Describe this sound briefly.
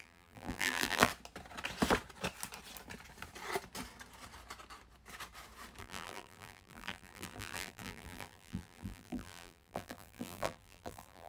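Cellophane shrink wrap being torn and crinkled off a trading-card box, with scattered taps and scrapes of cardboard as the box is handled and its lid flap opened.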